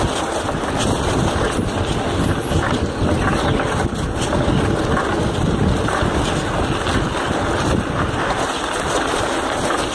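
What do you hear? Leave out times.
Wind buffeting the microphone of a camera on a moving bicycle riding a dirt road, a steady rumble with scattered small knocks and rattles.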